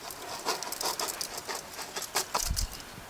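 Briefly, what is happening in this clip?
Whole spices (cinnamon sticks, cardamom pods and cloves) tipped from a plate and scattered onto raw mutton in a large pot: a light, irregular patter of small clicks.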